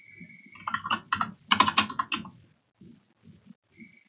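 Typing on a computer keyboard: a quick run of keystrokes starting about a second in and lasting about a second and a half.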